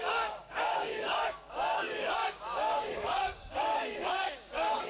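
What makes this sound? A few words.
crowd chanting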